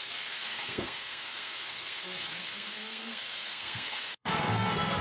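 Water from a garden hose pouring into a metal outboard test tank, a steady splashing hiss as the tank is refilled. It cuts off abruptly a little over three and a half seconds in.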